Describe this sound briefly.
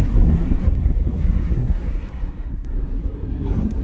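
Wind rushing over the microphone of a camera on a paraglider in flight: a loud, low, steady rumble that swells and eases in gusts.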